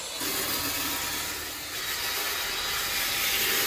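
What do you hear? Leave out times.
Handheld Makita electric sanders working the painted sheet-metal ceiling of a bus, including a sander-polisher with a cup brush.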